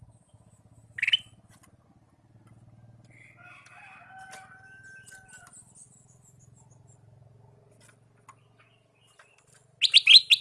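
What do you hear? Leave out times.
Male ruby-throated bulbul (kutilang emas) singing.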